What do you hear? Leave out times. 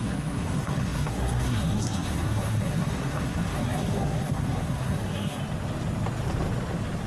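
Steady low engine and road rumble of a car heard from inside the cabin as it moves slowly through dense street traffic, with scattered faint clicks and a few brief high-pitched tones.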